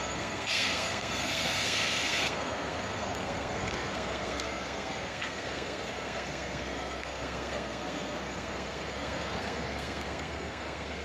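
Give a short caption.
Freight train of autorack cars rolling steadily past on curved track.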